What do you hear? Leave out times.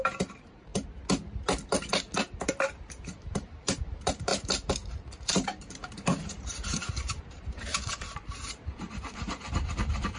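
A hatchet working dry firewood on a wooden chopping block: quick runs of sharp knocks and cracks as the blade bites and splits kindling, in bursts with short pauses.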